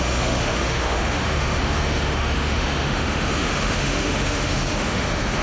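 Steady car engine running close by, with street traffic noise; a little duller and quieter near the end.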